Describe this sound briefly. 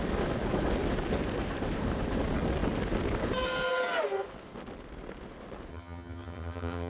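Steady wind and running noise of a moving Indian express train heard from its open door.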